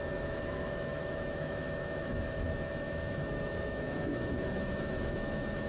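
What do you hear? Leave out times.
Inside an HTM GTL8 articulated tram: a steady electrical hum and whine from its equipment.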